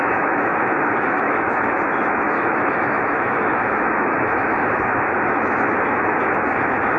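Steady hiss of band noise from a Yaesu FT-1000MP Mark-V HF transceiver tuned to 75 meters on lower sideband, with no station transmitting. It is a dull hiss with the highs cut off by the receiver's sideband filter.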